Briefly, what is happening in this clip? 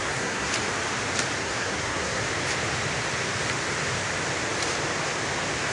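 Steady rushing of a creek's water, an even hiss with no breaks, with a few faint scattered crackles of footsteps in dry leaf litter.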